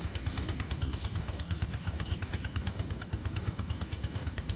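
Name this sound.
crow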